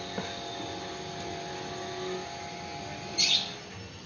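A steady low motor hum in the background, with a brief, sharp, high-pitched squeak about three and a half seconds in.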